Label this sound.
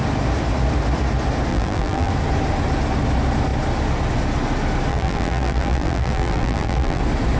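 van engine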